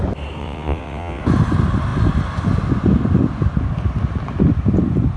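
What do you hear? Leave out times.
Wind buffeting the microphone: a loud, gusty rumble.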